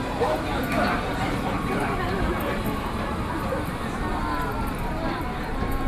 Four archway Road, Shanghai - Walking through the Street
Walking through the Street, Traffic Sound, Walking through the market, Walking inside the old neighborhoods, Binaural recording, Zoom H6+ Soundman OKM II
Huangpu, Shanghai, China